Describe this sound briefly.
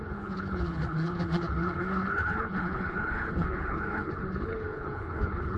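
KZ shifter kart's 125cc two-stroke engine running hard, heard from on board.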